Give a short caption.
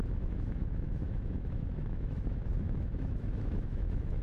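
Loud, steady wind buffeting on the microphone of a Kawasaki Vulcan cruiser motorcycle moving at road speed, with the engine running underneath.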